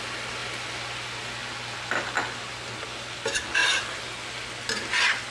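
Eggplant, potato and tomato pieces sizzling in a stainless steel pan. From about one and a half seconds in, a metal spoon stirs them, with four scraping strokes.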